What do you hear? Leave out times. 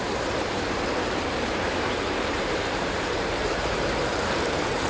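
Gauge 1 live steam model locomotive in Southern Pacific Daylight livery pulling away.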